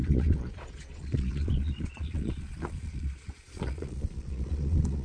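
Water gushing and splashing out of the end of a black plastic irrigation pipe onto a hand and stones, with a low rumble of wind on the microphone.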